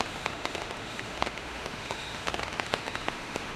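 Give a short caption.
Steady rain falling on the street.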